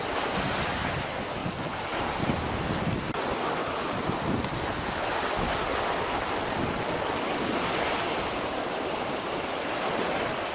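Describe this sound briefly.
Small sea waves breaking and washing over sand and rocks in a steady surf.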